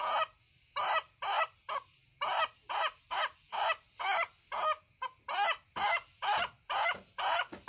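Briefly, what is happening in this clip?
Ayam Ketawa (laughing chicken) rooster giving its laughing crow.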